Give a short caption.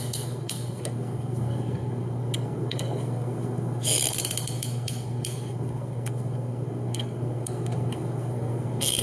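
A hand hex driver running small flat-head screws into a carbon-fibre drone frame: about four short bursts of rapid clicking, with separate sharp clicks between them.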